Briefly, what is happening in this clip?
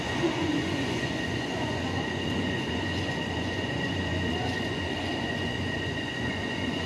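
Kobe Port Liner rubber-tyred automated guideway train running past, with a steady high whine over the rumble of its running gear.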